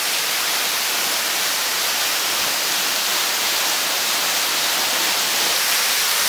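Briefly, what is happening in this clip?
Waterfall rushing: a steady, even hiss of falling water that grows gradually louder.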